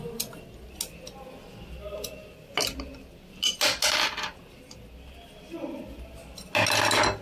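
Metal clicks and clinks as the face plate cover of an industrial lockstitch sewing machine is worked loose and lifted off with a screwdriver: a few separate clicks, a cluster of clinks about three and a half seconds in, and the loudest clatter about six and a half seconds in.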